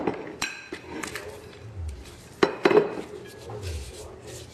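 Kitchen dishes being handled: a few sharp clinks and taps of a utensil against glassware, the loudest around two and a half seconds in, with a couple of dull knocks.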